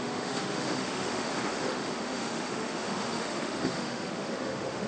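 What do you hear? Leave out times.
Twin Yamaha 250 outboard motors on a Robalo R265 walkaround running through rough inlet waves, their pitch rising and falling as the throttle and load change, over a steady wash of surf and churning wake.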